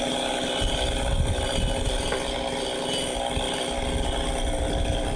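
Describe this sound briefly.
Two-stroke chainsaw idling steadily between cuts, with an uneven low rumble that comes and goes underneath.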